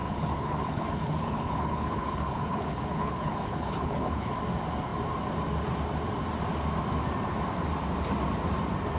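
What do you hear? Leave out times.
Kawasaki C151 MRT train running at speed, heard from inside the car.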